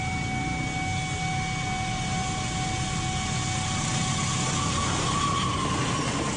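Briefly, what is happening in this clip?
The KA Serayu passenger train running past a level crossing at close range: a dense rumble with wheels clattering over the rails.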